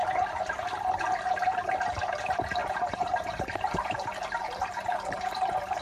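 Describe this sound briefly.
Water in a 750-litre aquarium splashing and bubbling continuously, with a faint steady hum underneath.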